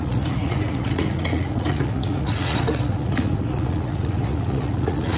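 Wire whisk stirring thick muffin batter in a glass bowl: soft, wet squishing with a few faint light ticks, over a steady low hum.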